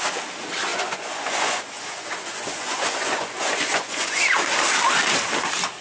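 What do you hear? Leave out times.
A crib sheet being pulled and fitted over a mattress: uneven rustling and swishing of fabric, with a few light knocks and taps.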